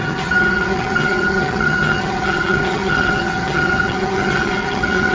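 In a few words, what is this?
backup alarm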